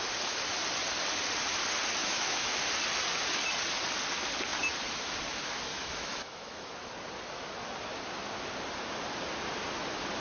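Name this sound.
stream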